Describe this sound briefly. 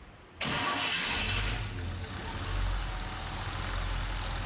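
A few clicks and a short faint hum.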